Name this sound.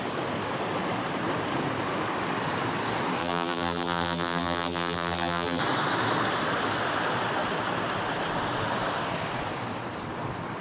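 creek cascade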